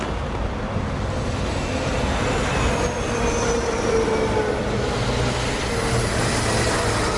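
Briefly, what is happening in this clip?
Heavy three-axle diesel truck driving past at low speed, its engine running steadily.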